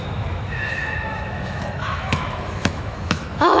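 Steady din of a large, loud indoor sports hall, with three sharp knocks about half a second apart in the second half. A girl's breathless exclamation comes at the very end.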